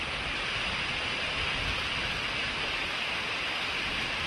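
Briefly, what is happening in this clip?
Stream rushing over rock ledges and small rapids, a steady rush of water.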